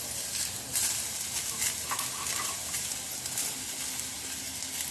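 Chunks of raw bottle gourd dropping into a small steel pot, a few soft knocks and clatters, over a faint sizzle of the onion and spice tempering frying in oil and ghee.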